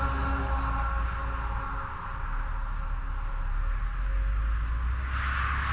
Traffic on the highwaylike E 421. Recorded in spring in the early afternoon.
Projekt - Klangraum Our - topographic field recordings, sound art objects and social ambiences
Luxembourg, 2 June 2011